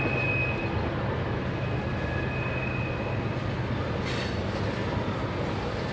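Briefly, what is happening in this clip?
Union Pacific freight train of tank cars rolling through a curve.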